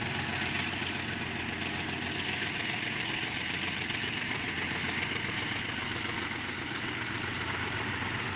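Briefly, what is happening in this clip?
Two GE B23-7 diesel-electric locomotives running steadily under load as they pull a freight train past.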